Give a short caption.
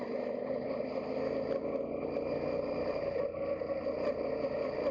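Yamaha Ténéré 700's 689cc CP2 parallel-twin engine running as the motorcycle rides along a gravel track.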